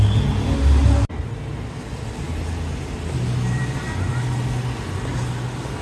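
Road traffic on a wet city street: a steady low hum of car engines and tyres. It follows a loud low sound that cuts off abruptly about a second in.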